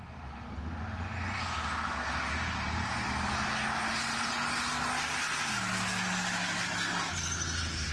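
Turbocharged Ford Crown Victoria's V8 at full throttle on a drag-strip pass, growing louder as it nears, with a thin high turbo whine above the exhaust. The engine's pitch climbs, then drops at a gear change about five and a half seconds in, and the sound fades as the car runs off down the track.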